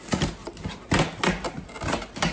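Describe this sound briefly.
Cardboard shipping box being opened and its packaging handled: irregular rustling, crackles and knocks.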